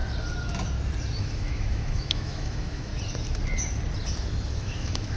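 Peach-faced lovebirds giving a few faint, short chirps and whistles over a steady low rumble.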